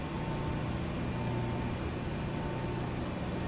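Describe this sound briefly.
The moored high-speed catamaran ferry Ocean Arrow's machinery runs at the berth.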